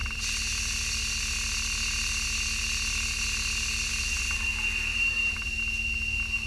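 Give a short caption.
Haas ST-20SSY CNC lathe turning stainless steel bar stock: a steady high spindle whine over a low hum.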